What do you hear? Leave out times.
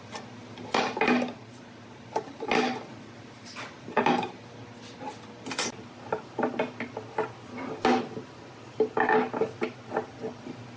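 A steel square, tape measure and other hand tools set down and knocked against pine boards and a wooden workbench while the boards are measured and marked.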